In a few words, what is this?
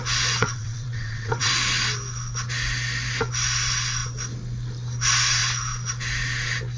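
model steam engine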